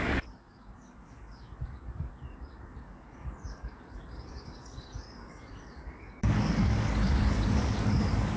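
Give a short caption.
Street traffic going past, a steady rushing noise that swells and fades and stops and starts suddenly several times.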